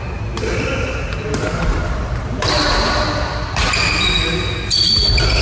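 Badminton rally: rackets strike the shuttlecock about once a second, five sharp hits in all, each ringing on in the hall.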